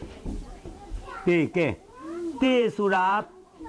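Speech: a voice talking, after a quieter pause in the first second or so.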